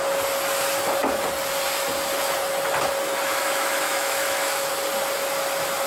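Corded vacuum cleaner running steadily, its motor giving a constant whine over a hiss. Two short knocks come about one and two and a half seconds in.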